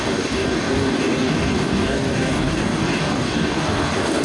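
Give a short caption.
Freight cars of a long manifest train rolling past close by.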